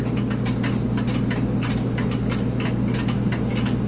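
Seth Thomas open-escapement mantle clock ticking steadily, several quick ticks a second, its freshly serviced movement running. A steady low hum sits underneath.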